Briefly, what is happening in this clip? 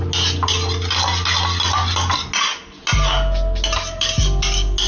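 A spatula scrapes a thick sauce mixture out of a plastic bowl and stirs it into broth in a wok: rapid scrapes and clicks.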